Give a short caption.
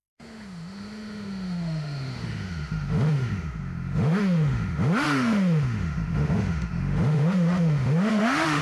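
Yamaha R6 inline-four sport-bike engine breathing through a Toce T Slash slip-on exhaust, revved in repeated quick throttle blips, its pitch rising and falling again and again.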